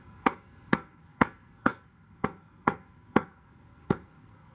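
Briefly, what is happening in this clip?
A hammer striking oyster shells on a concrete slab, pulverizing them into small fragments.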